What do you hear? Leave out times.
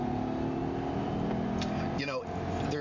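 Twin-turbocharged V12 of a 2009 Mercedes-Benz S600 pulling hard under heavy throttle, a steady engine note heard from inside the cabin as the car gains speed quickly.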